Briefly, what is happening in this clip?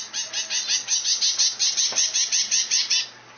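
A zebra finch fledgling giving food-begging calls.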